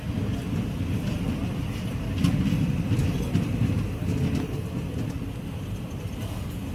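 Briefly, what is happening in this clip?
Passenger train running, heard from its open door or window: a steady rumble of wheels on the track with a few sharp clicks.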